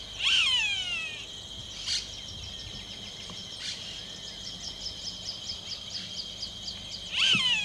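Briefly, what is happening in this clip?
Roadside hawk (taguató) calling.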